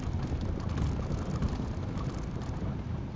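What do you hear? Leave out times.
Steady low rumble of a car moving slowly, engine and tyre noise heard from inside the cabin.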